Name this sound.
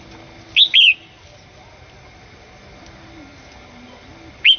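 bulbul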